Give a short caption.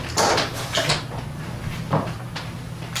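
Poker chips clicking and clacking as they are handled and stacked.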